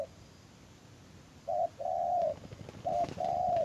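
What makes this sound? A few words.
dove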